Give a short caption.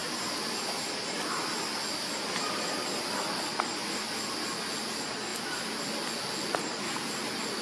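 Steady insect chorus.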